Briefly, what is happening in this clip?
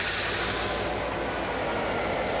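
Taiwan Railway locomotive rolling slowly past at close range, running with a steady low hum over the noise of its wheels on the track.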